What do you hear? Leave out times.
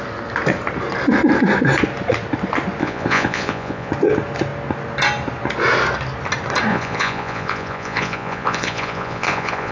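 Maine Coon cat eating wet cat food from a metal bowl: soft, irregular clicks and smacks of chewing and lapping.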